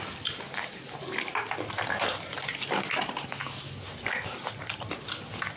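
Chewing and biting: irregular wet clicks and smacks of food being eaten, with one sharper click a little after four seconds. The food is tough and hard to chew.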